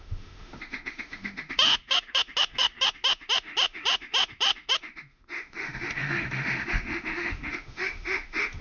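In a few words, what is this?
duck call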